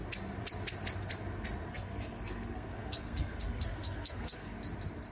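Eurasian blackbird giving a rapid series of short, sharp, high chink calls, about five a second, in two bouts with a brief break near the middle.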